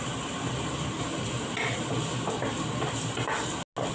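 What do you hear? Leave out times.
A wooden spatula stirring chopped onion in a nonstick wok, knocking against the pan at irregular intervals over a steady hiss.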